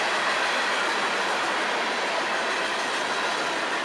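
Florida East Coast Railway freight train's open-top hopper cars rolling past close by: a steady, loud noise of steel wheels running on the rails.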